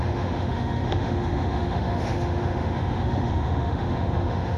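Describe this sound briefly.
Truck-mounted crane's diesel engine running steadily as it lifts a motor boat on slings.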